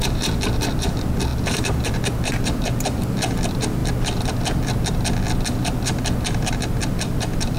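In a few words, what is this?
sound sculpture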